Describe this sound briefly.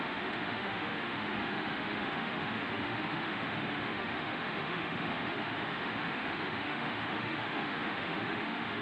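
Steady, even rushing background noise with no distinct events in it.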